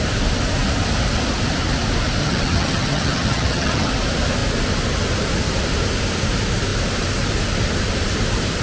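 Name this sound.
waterfall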